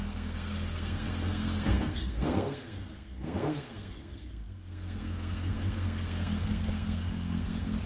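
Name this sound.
motorcycle engine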